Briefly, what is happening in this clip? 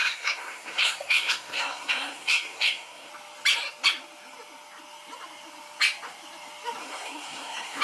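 A small dog, a Shih Tzu, yapping repeatedly in short, sharp, high barks that come in irregular clusters, over a steady background hiss.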